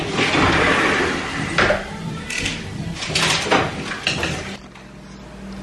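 A few short scrapes and knocks, about a second or two apart, from objects being shifted and handled against a wall, dropping to quieter room sound near the end.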